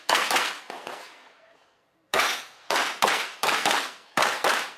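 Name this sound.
handgun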